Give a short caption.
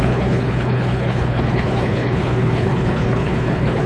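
Old Frick circular sawmill sawing a locust log.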